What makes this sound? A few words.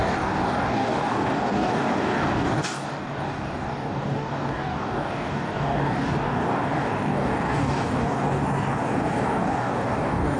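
truck engine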